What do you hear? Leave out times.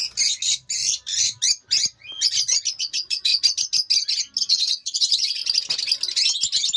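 A flock of caged peach-faced lovebirds chattering: dense, rapid high chirps almost without a break, with a few brief lulls.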